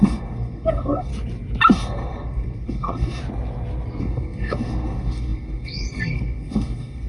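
A small dog in labour making short snorts, sniffs and soft whimpers, with a few brief squeaky whines; a sharp snort about one and a half seconds in is the loudest.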